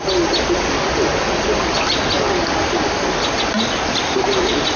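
Birds chirping in short, repeated high notes over a steady background hiss, with one sharp click about three and a half seconds in.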